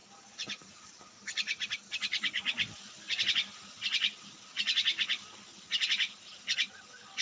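A myna calling in short bursts of rapid, high chirps, about one burst a second, each burst a quick run of five or six notes.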